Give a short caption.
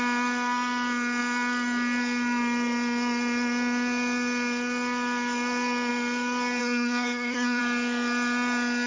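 Small two-stroke engine of a Stihl BG 61 handheld leaf blower, running steadily at one high, even pitch.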